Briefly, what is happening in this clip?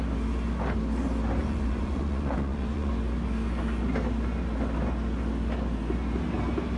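Hidromek tracked excavator's diesel engine running steadily under working load as its bucket spreads and levels soil, with frequent short clanks and knocks from the bucket and linkage.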